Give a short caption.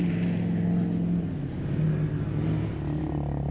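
A pickup truck's engine revving and running as it is driven in circles on a grass field, its pitch rising and falling, with people's voices over it.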